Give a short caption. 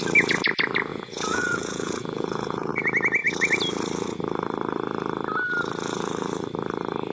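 A cat purring steadily.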